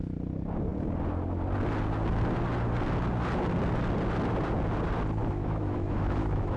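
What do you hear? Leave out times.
Kawasaki D-Tracker supermoto's single-cylinder engine revving hard under load while climbing a steep dirt trail.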